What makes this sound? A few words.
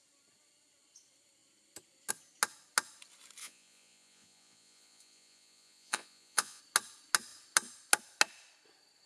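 wood chopping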